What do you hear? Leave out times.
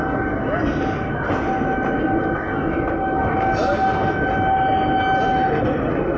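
ICF-built electric local train (EMU) rolling past close by, its coaches running over the track in a steady loud rumble.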